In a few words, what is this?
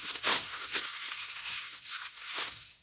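plastic bag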